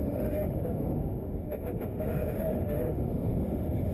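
Wind rushing over the microphone of a paraglider in flight, a loud steady low rumble, with a few short wavering tones that come and go.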